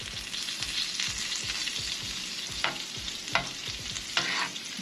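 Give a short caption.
Onions, garlic, wiri-wiri pepper and sage sizzling as they caramelize in butter in a hot pan, stirred with a utensil that knocks and scrapes against the pan.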